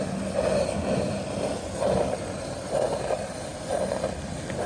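Pencil drawing on paper: faint scratchy strokes about once a second as a curving shape is sketched.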